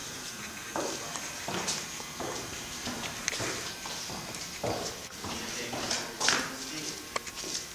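Footsteps on wooden stairs and boards, a series of irregular knocking steps roughly one a second.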